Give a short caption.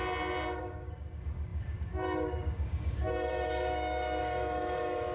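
CSX freight train's diesel locomotive horn sounding for the grade crossing as it approaches.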